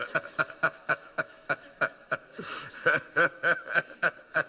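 A man laughing heartily, a long run of short 'ha' bursts at about three a second.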